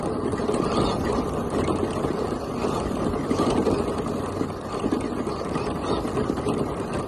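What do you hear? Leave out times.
Traxxas Stampede RC monster truck driving over a gravel road, heard from a camera mounted on its body: a steady, unbroken rush of electric motor, drivetrain and tyre noise.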